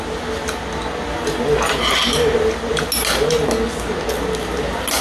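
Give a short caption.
Stainless steel bowl and metal chopsticks clinking and scraping during a meal.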